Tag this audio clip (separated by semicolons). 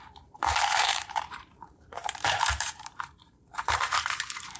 munch; grow; pepper; vines; eat; interior; wet; apple; crunch; chew; zombie; bell; bite